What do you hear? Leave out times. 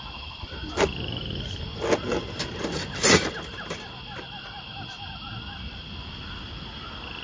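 Metal saw blades and abrasive cutoff discs clinking and knocking together as they are handled in a pile.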